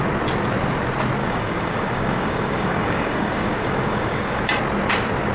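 Steady background hiss with two sharp clicks about half a second apart, roughly four and a half seconds in, from a ceramic tile being handled against the tiled floor.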